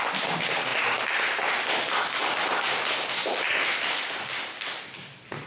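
Small audience applauding, a dense patter of claps that dies away over the last second or two.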